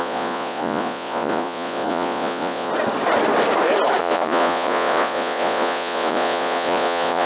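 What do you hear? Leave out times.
Heavy rain falling steadily on a garden.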